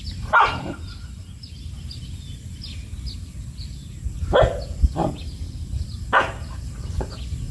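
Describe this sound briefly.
Dog barking in short single barks, four in all.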